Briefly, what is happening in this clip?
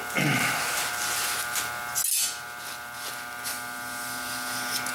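A steady electrical hum in a small shop.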